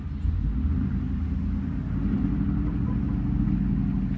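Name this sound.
car engine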